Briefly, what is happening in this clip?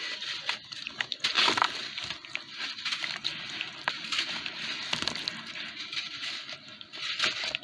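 Yellow sand blocks crumbled by hand into water in a plastic tub, with the wet sand squeezed and kneaded: a continuous crackling and sloshing full of small clicks.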